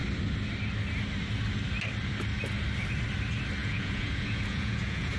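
A machine engine running steadily, a low rumble with a constant hum, with one sharp click about two seconds in.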